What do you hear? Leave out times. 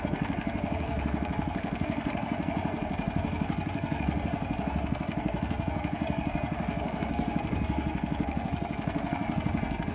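Small engine of an outrigger fishing boat running steadily at an even speed.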